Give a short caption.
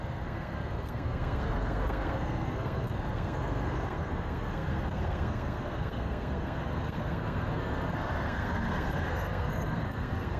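Motorcycle riding through heavy city traffic: steady engine and road rumble from the bike, with cars, trucks and a bus running close alongside.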